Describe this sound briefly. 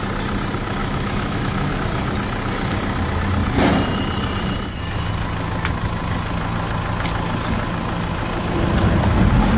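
Electric mini tractor towing a loaded trailer over a dirt track: a steady low mechanical hum with the rattle of the trailer and a few sharp knocks as it bumps along.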